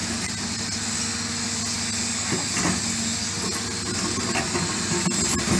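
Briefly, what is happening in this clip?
Excavator diesel engine running steadily while a Green Attachments Yellow R 30 rotating hydraulic pulveriser crushes reinforced concrete, with scattered cracks and crunches of breaking concrete over the engine hum.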